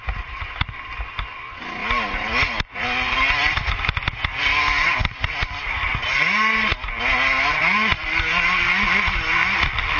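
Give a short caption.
Motocross bike's engine revving hard on a dirt track, its pitch climbing and dropping back again and again as the rider works through the gears and the throttle.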